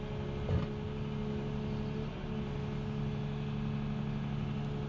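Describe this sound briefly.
Volvo EC380E excavator's diesel engine working under load, its pitch shifting as it digs, swings and dumps, with a few sharp knocks as the bucket loads dirt into the truck's trailer.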